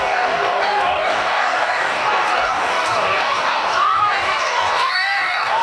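A basketball being dribbled on a gym's hardwood floor, over steady crowd chatter. Short high sneaker squeaks come mostly in the last second and a half.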